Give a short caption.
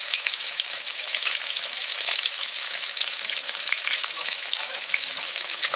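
Three fish steaks frying in hot oil in a kadai: a steady sizzle with dense, irregular crackling pops.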